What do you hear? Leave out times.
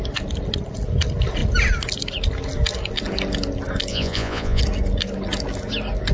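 Pomeranian chewing and biting a raw duck foot, a run of irregular short clicks of teeth working the foot.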